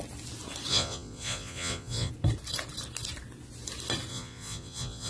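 Spatula stirring thick brownie batter in a mixing bowl: faint scraping and small knocks of the spatula against the bowl, with a sharp click about a second in and a louder one about four seconds in.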